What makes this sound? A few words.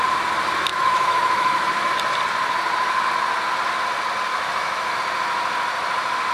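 motorcycle engine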